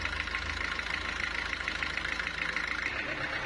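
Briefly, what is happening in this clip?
A sawmill's stationary engine running steadily and driving the saw's pulley shaft through V-belts.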